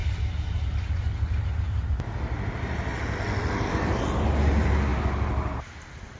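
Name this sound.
ocean waves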